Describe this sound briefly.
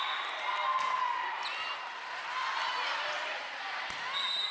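Volleyball rally in a gym: players and spectators calling out and shouting over one another, with the smack of the ball being hit a few times.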